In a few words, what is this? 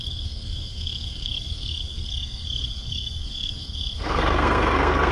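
tractor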